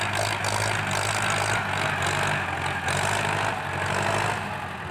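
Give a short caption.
Ford 6640 tractor's diesel engine working hard under load as it pushes soil with its front blade, a deep steady chug.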